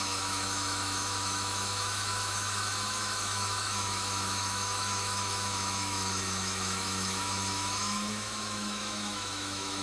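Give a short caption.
Handheld power sander with a hose, running steadily on a car's rear quarter panel, with a high, slightly wavering whine over a lower hum.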